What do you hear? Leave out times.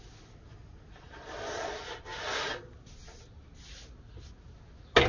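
Glass stove cover being handled on a wooden countertop.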